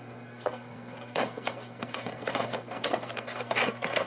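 Cardboard figure box being cut open and its top flap pried up: a string of sharp cardboard clicks and crackles, the loudest about one and a half seconds in, over a faint steady low hum.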